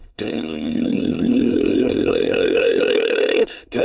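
A man's lip trill (lip roll) warm-up: a buzzing of fluttering lips carried on a sung tone that slides upward in pitch for about three seconds. After a short break, a second trill starts on a high note near the end.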